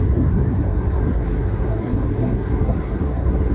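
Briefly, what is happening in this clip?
Steady low rumble of tyres and wind heard inside a car's cabin cruising at highway speed.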